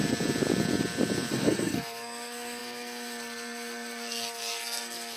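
Handheld fan driven by a swapped-in Nikko RC car DC motor on a 9-volt battery, running flat out. For about two seconds its airflow rushes on the microphone, then a steady motor whine with many overtones is heard. Near the end the whine drops in pitch and cuts out as the fan is switched off.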